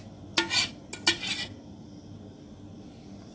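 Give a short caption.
Metal spoon knocking and scraping against a steel mixer-grinder jar and a ceramic bowl as thick blended mango pulp is emptied out.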